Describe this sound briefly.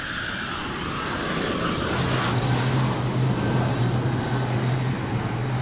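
Mirage 2000 fighter jet's single SNECMA M53 turbofan running at high power on its takeoff run.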